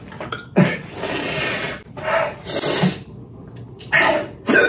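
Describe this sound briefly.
A man gasping and huffing through his mouth.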